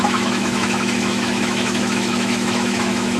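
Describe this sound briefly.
Saltwater aquarium pumps running: a steady electric hum over the even rush and trickle of circulating water.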